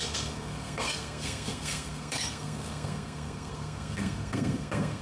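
A metal ladle clinking and scraping against a steel wok while stirring simmering soup broth, in a few separate knocks that are loudest and closest together near the end. A steady low hum runs underneath.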